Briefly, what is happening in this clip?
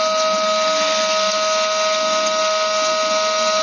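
A steady electrical hum and whine at a fixed pitch.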